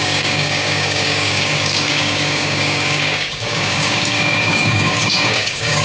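Jet pump (portable pressure washer) running steadily with a hissing water spray on a split AC's outdoor unit, easing off briefly about halfway through and again near the end.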